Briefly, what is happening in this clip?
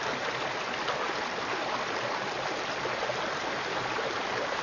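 Fast-flowing creek water rushing through a small pool, picked up by a camera sitting underwater: a steady, even rushing hiss.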